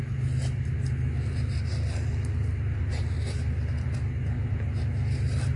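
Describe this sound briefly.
Nessmuk-pattern knife shaving thin curls off a stick to make a feather stick: a run of short, quick scraping strokes over a steady low rumble.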